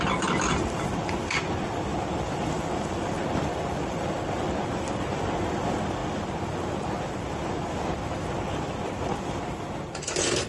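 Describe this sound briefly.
Strips of butternut squash frying in oil in a stainless steel sauté pan over a gas flame, with a steady sizzle.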